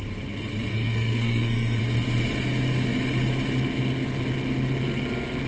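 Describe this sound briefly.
Mercury engines of a 43-foot offshore catamaran powerboat running at low speed, a steady drone.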